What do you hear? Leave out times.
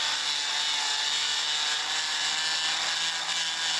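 RotoZip Rebel rotary tool with a heavy sanding disc grinding into a fiberglass boat hull and its bottom paint: a steady high motor whine over the hiss of the disc on the surface.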